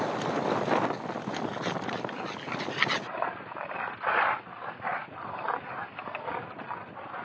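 Boston terrier running and panting close to the microphone. A dense rushing noise fills the first three seconds, then gives way to separate short, breathy bursts.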